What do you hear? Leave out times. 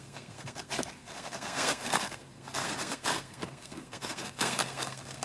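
A scalpel cutting through the tough sclera of a preserved cow's eye, held in gloved fingers.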